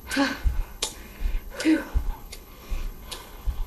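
A person breathing hard while stepping in place on carpet, with two short voiced exhales and soft, regular thuds of bare feet about twice a second. A few sharp clicks come in between.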